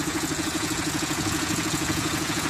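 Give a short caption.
An engine running steadily with a fast, even pulsing beat.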